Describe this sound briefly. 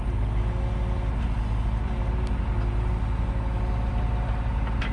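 2021 John Deere 35G mini excavator's diesel engine running steadily while the bucket digs into a pile of gravelly soil.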